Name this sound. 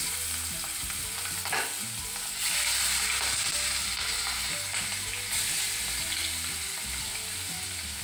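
frying prawns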